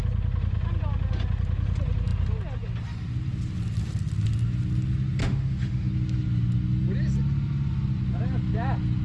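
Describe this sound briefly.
Jeep Wrangler engine running, rising and falling in revs as it crawls up and out of a rutted washout, over faint voices.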